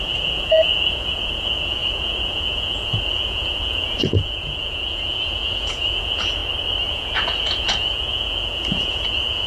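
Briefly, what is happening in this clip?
A steady high-pitched chorus of frogs.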